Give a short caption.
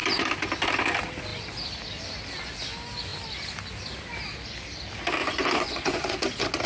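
Small plastic toy vacuum cleaner being dragged by its hose over grass and stepping stones, its wheels and body rattling and clattering in rapid irregular clicks.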